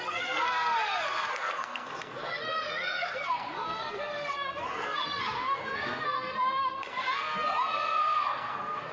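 Many high young voices cheering and shouting over one another, with long drawn-out calls, one held for about a second near the end.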